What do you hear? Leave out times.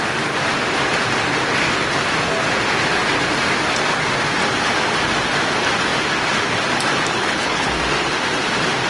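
Light rain falling steadily on roofs, an even hiss of drops with no let-up.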